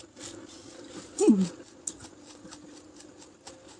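Close-up eating sounds: chewing and faint clicks of a metal fork and spoon against a paper cup and bowl. About one and a half seconds in comes one short vocal sound falling in pitch, the loudest thing in the stretch.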